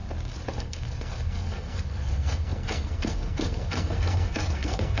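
Zenith 502 silvertip badger shaving brush working shaving cream lather on the face: a quick, irregular run of soft wet clicks and crackles, over a low steady hum.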